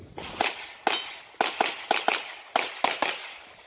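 Pistol shots at a USPSA stage: about nine rapid shots, several in quick pairs, starting about half a second in and ending a little after three seconds.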